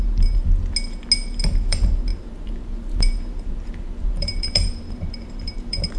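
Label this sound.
dog eating kibble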